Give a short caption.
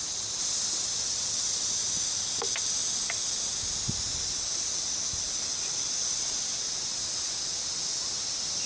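A steady, high-pitched insect chorus, wavering slightly in strength, with a few brief faint clicks.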